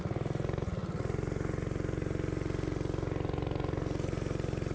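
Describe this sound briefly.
Realtree RT200 mini bike's 196cc single-cylinder engine, with a custom exhaust and its governor spring zip-tied, running under throttle as the bike is ridden, its revs holding fairly steady for most of the time.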